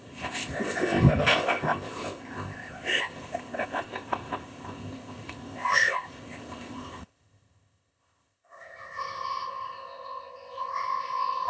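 Several short sharp animal cries as a husky and a cat face off. After a break, a domestic cat gives one long, steady meow of about three seconds that sags slightly in pitch.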